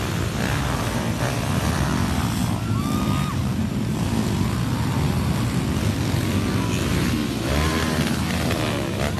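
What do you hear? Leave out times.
A pack of underbone motorcycles racing on a dirt motocross track, several engines revving up and down together as they ride past.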